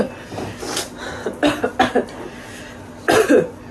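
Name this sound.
cough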